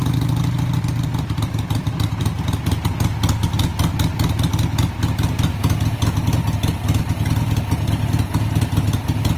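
Carbureted Harley-Davidson V-twin engine idling steadily just after being started.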